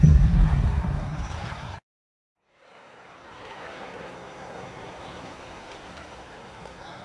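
A loud low rumble for about two seconds that cuts off abruptly, then, after a moment of silence, a faint steady rushing noise.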